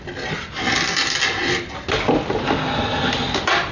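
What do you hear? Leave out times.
Drawknife shaving a wooden barrel stave clamped in a shaving horse: repeated scraping pulls as curled shavings peel off the wood, with occasional sharp clicks between strokes.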